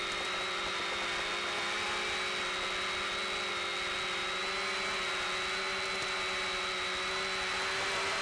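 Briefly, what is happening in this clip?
Quadcopter's brushless motors and propellers whining steadily in flight over a constant hiss, the pitch wavering slightly and dipping briefly a couple of times as the throttle shifts.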